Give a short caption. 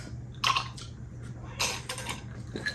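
Close-miked eating sounds: chewing on pork leg and wet mouth smacks, with a few short sharp clicks of lips and fingers spread through, over a steady low hum.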